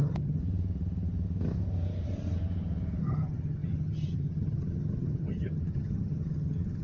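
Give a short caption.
Can-Am Maverick X3's turbocharged three-cylinder engine running steadily as the side-by-side drives down a dirt trail, heard from the cockpit.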